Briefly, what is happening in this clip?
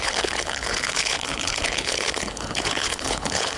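A packet of Puffi puffed bait crinkling and rustling as it is handled and opened in the hands: an irregular run of small crackles and clicks.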